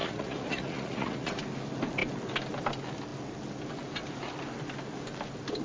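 Steady hiss and low hum with scattered sharp clicks, the background noise of a 1940s optical film soundtrack.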